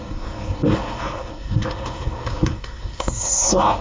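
Hands pressing and rustling moss inside a glass vase, with a few short knocks, the clearest about a second in.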